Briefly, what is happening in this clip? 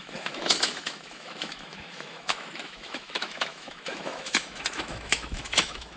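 Footsteps through undergrowth.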